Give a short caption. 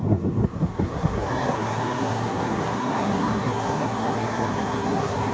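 Gusty wind noise buffeting the microphone.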